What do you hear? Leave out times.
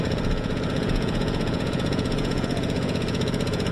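Single-cylinder Kubota diesel engine of a two-wheel walking tractor running steadily while it tows a loaded trailer, a fast, even chugging.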